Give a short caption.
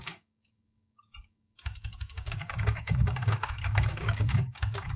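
Typing on a computer keyboard: runs of quick key presses broken by several short pauses.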